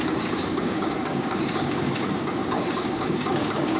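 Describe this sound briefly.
Briquetting machine running steadily as it compresses chopped cereal straw into hard briquettes.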